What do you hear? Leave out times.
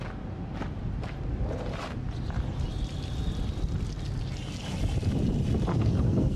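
Footsteps crunching over gravel and dirt, with wind buffeting the microphone in a low rumble.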